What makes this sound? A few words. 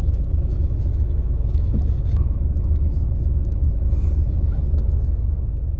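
bus engine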